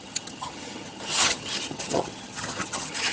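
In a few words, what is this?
paper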